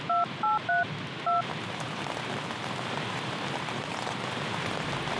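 Keypad tones of a basic mobile phone: four short two-tone beeps as a phone number is typed in, the last a little after the first three. Steady rain runs underneath.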